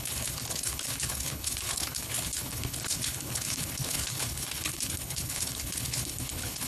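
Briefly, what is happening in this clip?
Wood fire crackling softly in a fireplace: a steady stream of small, irregular pops and snaps.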